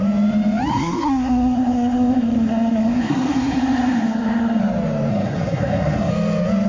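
FPV quadcopter's four Xing 2306 2450kv brushless motors and HQ S4 props whining under changing throttle, heard from the onboard camera with wind rush. The pitch dips, jumps in a short throttle punch about a second in, lifts again near the middle, then sags lower before rising once more near the end.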